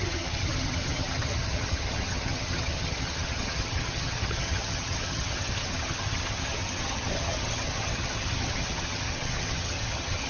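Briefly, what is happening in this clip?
Water from the Ross Fountain's spouts splashing steadily into its stone basin.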